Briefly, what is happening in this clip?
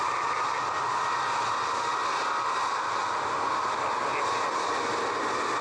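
Boeing 737 jet engines spooling up for takeoff.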